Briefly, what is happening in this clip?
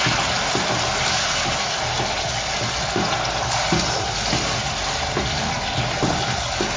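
Curry paste frying in oil with a splash of water in a nonstick pan, sizzling steadily while a wooden spatula stirs it, scraping and tapping the pan now and then.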